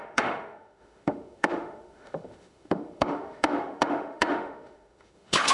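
Red rubber mallet knocking glued wooden legs into a rocking chair seat, about ten sharp blows in two runs with a short pause between. Near the end, a pneumatic nail gun fires with a loud snap.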